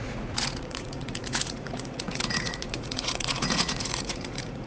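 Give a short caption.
Steady kitchen hum with scattered crinkling of plastic wrappers and light clicks and clatter of utensils and containers as ingredients are handled.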